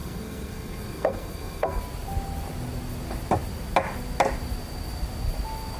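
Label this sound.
chopping wood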